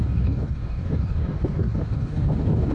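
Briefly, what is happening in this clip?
Small fishing boat's engine running with a steady low rumble, with some wind on the microphone.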